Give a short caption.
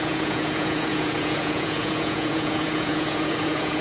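Ford Transit van's engine idling steadily.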